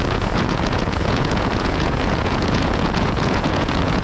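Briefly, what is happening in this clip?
Steady wind rush on the microphone of a motorcycle riding at speed, with the bike's engine noise underneath.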